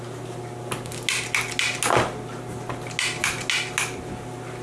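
OXO Good Grips cookie press clicking as its lever is squeezed to push out spritz dough: two quick runs of about four sharp clicks, with a duller knock about two seconds in.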